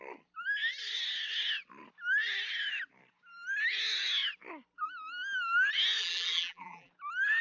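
An orangutan screaming: a run of five shrill, strained cries about a second long each, their pitch sliding up or wavering, with a short harsher sound between each cry.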